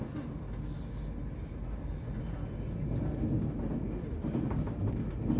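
Inside a moving passenger train on the East Coast main line: the carriage's steady running rumble, growing a little louder after about three seconds, with a few faint clicks near the end.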